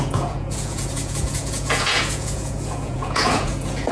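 A few light, scattered knocks and clicks of spice containers being picked up and put down on a kitchen counter, the loudest one near the end.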